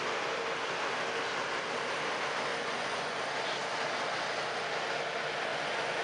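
Loram RG314 rail grinder train passing close by, a loud, steady noise of its engines and running gear with no let-up.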